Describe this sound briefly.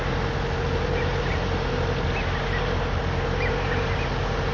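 Steady drone of a boat's engine, a constant hum, with faint short bird calls scattered over it.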